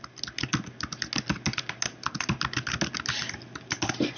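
Typing on a computer keyboard: a quick, uneven run of key clicks as an email address and password are entered.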